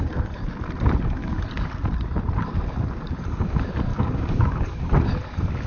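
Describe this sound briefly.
Wind buffeting an action camera's microphone as a mountain bike rides dirt singletrack, with tyre noise on the dirt and frequent knocks and rattles from the bike over bumps.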